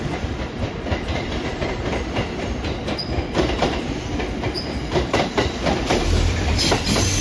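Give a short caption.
A train running on the rails: wheels clicking over the rail joints over a steady rumble.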